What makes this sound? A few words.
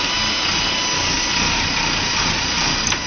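power tool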